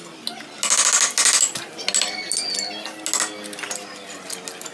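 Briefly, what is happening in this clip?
Mallet rapidly tapping a wood-carving chisel into the wood, in runs of quick strikes broken by short pauses.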